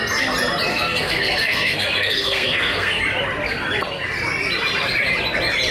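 Many caged white-rumped shamas (murai batu) singing at once, a dense overlapping tangle of fast whistled phrases, with a single sharp click about four seconds in.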